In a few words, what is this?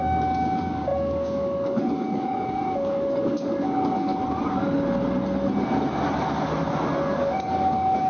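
level crossing alarm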